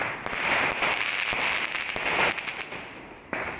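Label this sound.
fireworks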